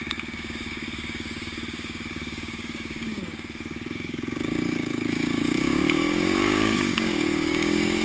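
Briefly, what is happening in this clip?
Supermoto motorcycle engine idling steadily.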